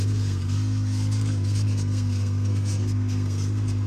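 Side-by-side off-road vehicle's engine running steadily at an even pitch, a loud constant drone heard from on board.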